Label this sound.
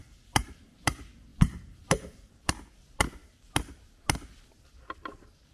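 hammer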